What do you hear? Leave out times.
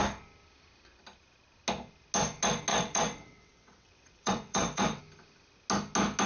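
Hammer tapping a brass drift to drive a spindle bearing's outer race into the mill quill.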